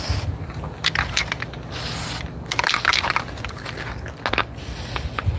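Aerosol spray can of cold galvanizing paint hissing in three short bursts as the bolts are coated, the last starting about four and a half seconds in. A few sharp clicks and rattles from handling the can come in between.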